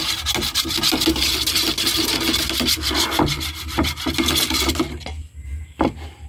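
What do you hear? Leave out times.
A stirring stick scraping round the inside of a metal can of flat wall enamel paint as the paint is mixed.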